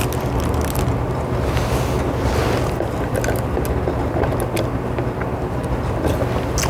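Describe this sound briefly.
Close-up eating sounds of a person biting into and chewing a burger.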